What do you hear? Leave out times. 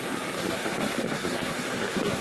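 Heavy monsoon rain falling steadily on forest foliage: an even hiss with many close individual drops ticking through it.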